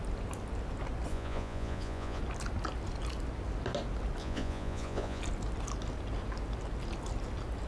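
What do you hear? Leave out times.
Two people chewing mouthfuls of spicy fried instant noodles and grilled chicken close to the microphone, with many scattered small clicks from mouths and forks. A low steady hum runs underneath.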